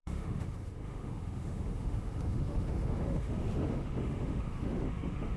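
A moving road vehicle running along a road: a steady low rumble of engine and road noise, starting abruptly a moment in.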